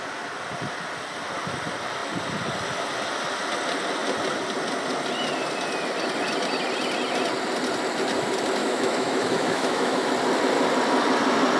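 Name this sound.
model train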